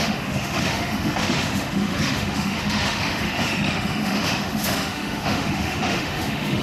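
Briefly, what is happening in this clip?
Pakistan Railways passenger coaches rolling past close by: a steady rumble of steel wheels on rail with a continual irregular clickety-clack and clatter.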